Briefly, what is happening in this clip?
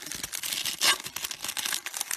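A 1994 Topps baseball card pack's wrapper being torn open and crinkled by hand: a dense run of crackles.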